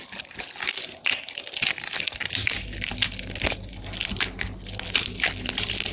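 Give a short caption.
A soaked bar of soap being squeezed and crumbled between fingers: a dense run of soft, irregular crackles as the softened soap breaks apart.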